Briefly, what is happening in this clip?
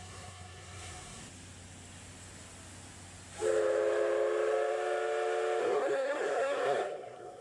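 Steam whistle of the C11 207 steam locomotive.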